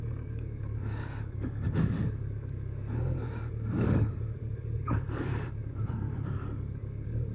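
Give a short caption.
BMW K1200RS's inline-four engine running low and steady at low speed, with a few brief louder vehicle sounds passing by.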